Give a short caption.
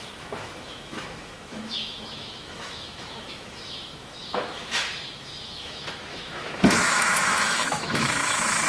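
After a quiet start with faint handling noises.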